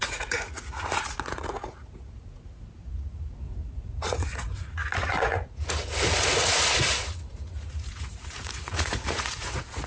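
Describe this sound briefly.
Paper packaging and shredded paper filler rustling and crinkling as a woven straw pouch is lifted out of its box and handled, in irregular bursts with a few sharp taps among them.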